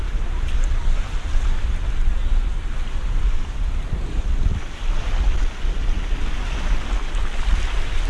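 Strong wind buffeting the microphone in gusts, with small lake waves washing onto a pebbly shore under it.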